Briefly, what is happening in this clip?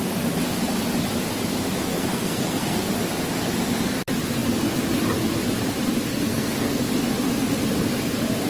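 Waterfall and stream water rushing steadily over rocks, a constant roar.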